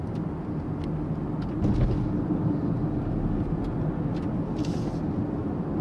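Mercedes-AMG GLB 35's 2-litre four-cylinder engine and tyre noise heard inside the cabin while cruising steadily, with a slight swell in level about one and a half seconds in.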